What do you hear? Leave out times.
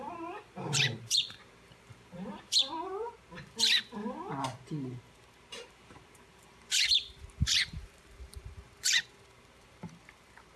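Sparrow fledglings chirping.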